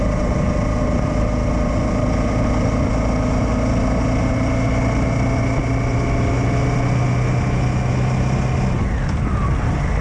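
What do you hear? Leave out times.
Honda Africa Twin motorcycle riding along a road, its engine running steadily under wind rush on a fairing-mounted camera.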